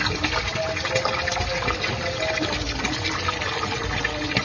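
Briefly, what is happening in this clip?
A thin stream of water pouring from a pipe spout into a shallow pool, splashing steadily.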